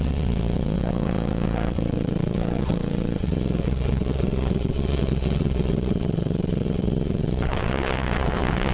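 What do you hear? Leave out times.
Dirt bike engine running steadily while riding, its pitch holding fairly even.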